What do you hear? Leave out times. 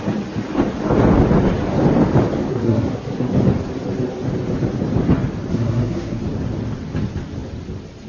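Thunder with rain.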